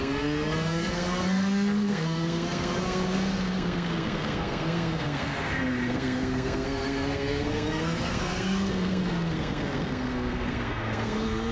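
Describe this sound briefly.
Racing kart engine heard onboard under hard driving. Its pitch climbs as the kart accelerates and drops back as it slows for corners, over and over.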